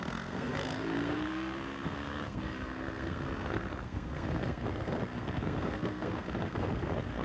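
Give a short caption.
Dirt bike engines riding along, their pitch rising and falling again and again as the throttle is worked.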